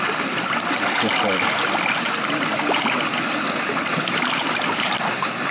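Shallow water lapping with small splashes and light ticks as fish stir and swirl at the surface.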